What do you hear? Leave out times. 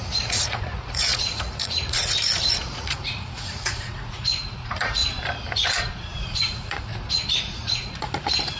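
Hand ratchet wrench clicking in short irregular runs as the nuts holding the air filter housing to the carburetor are backed off, with small metal knocks from the parts.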